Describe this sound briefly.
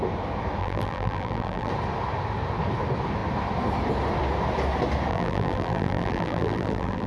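Running noise of a moving Indian Railways passenger train heard from inside the coach near the door: a steady rumble.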